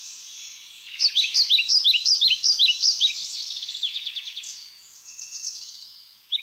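A bird singing faintly: a rapid run of quick, repeated, high down-slurred chirps lasting about two seconds, softer notes after it, then another quick run near the end.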